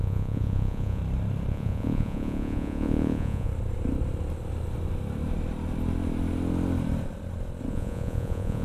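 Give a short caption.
Yamaha WR155R's single-cylinder engine running under way, its pitch rising and falling again and again with the throttle.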